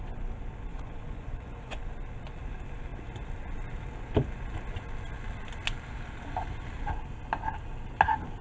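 Diced chicken cooking in oil in a cast-iron skillet with a steady sizzle. A few scattered clicks sound, then in the last couple of seconds a utensil knocks and scrapes against the pan several times as the pieces are turned.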